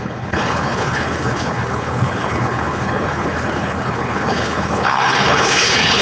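A fire engine's engine idles steadily; about four and a half seconds in, a power miter saw starts and cuts into a wooden beam, much louder than the idle.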